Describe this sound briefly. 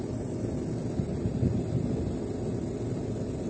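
Air-conditioning condensing unit running: a steady machine drone with a constant low hum and a hiss, with a couple of faint knocks.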